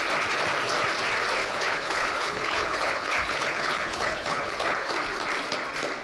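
Audience applauding, many hands clapping together, slowly dying down near the end.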